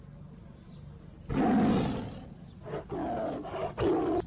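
Tiger roars, one long roar about one and a half seconds in followed by two shorter ones, the last cut off suddenly.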